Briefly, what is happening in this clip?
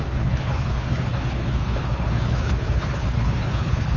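Steady low drone of a boat engine, with a hiss of wind and water over it.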